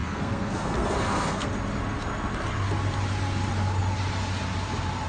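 A motor vehicle's engine running steadily, its low hum growing stronger about three seconds in. About a second in there are two short crackles from painter's tape being peeled off the car's paint.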